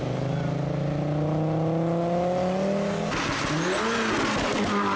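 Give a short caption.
Several modified cars pulling away and accelerating hard one after another. The engine notes climb and drop again and again as each car revs up and shifts gear, with tyre hiss from the wet road.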